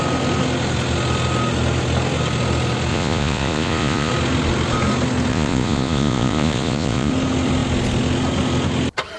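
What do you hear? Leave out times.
Dubbed-in heavy diesel engine sound running steadily.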